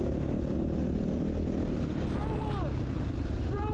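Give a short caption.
Dirt bike engine under riding load, its pitch rising and falling again and again with the throttle and gear changes.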